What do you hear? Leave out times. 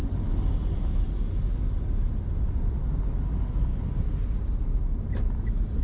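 Steady low rumble of a car driving on an expressway, mostly road and tyre noise with engine.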